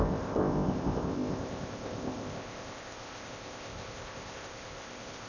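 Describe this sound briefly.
Thunderstorm.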